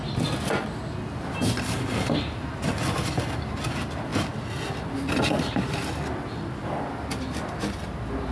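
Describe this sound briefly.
Thin wooden boards being handled and set in place, with a few irregular knocks and clatters of wood.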